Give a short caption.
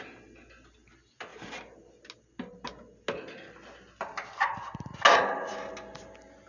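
Scattered knocks and clanks of hands and a camera handling a 1950s Wizard box fan's sheet-metal body and wire grille.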